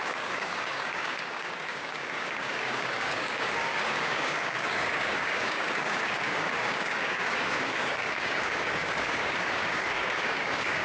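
Concert-hall audience applauding, with sharp claps close by at first; the applause swells about three seconds in and stays full.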